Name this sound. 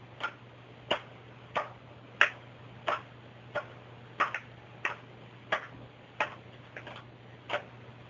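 playing cards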